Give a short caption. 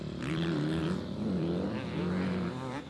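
Husqvarna TC 250 two-stroke motocross engine being ridden hard. It revs up and backs off again and again, its pitch climbing and falling with each throttle swell.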